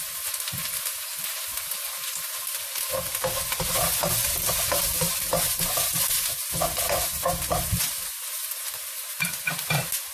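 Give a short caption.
Garlic, ginger and onion sizzling in hot oil in a nonstick wok while a spatula stirs them, tapping and clicking against the pan again and again.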